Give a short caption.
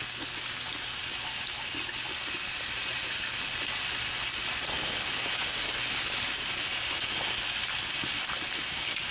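Meat sizzling on a grill pan over a portable butane stove: a steady frying hiss scattered with small pops and crackles, slowly growing louder.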